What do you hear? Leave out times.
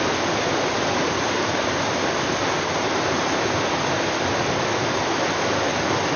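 A small woodland stream pouring over a stepped series of low rock cascades: the steady rush of falling water.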